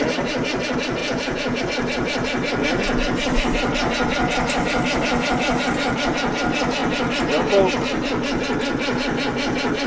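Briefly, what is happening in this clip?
Detroit Diesel 3-53 three-cylinder two-stroke diesel being cranked over by its starter after a click as the starter engages, turning over at a steady, even rhythm without catching. The crew suspects fuel starvation and weak battery cables.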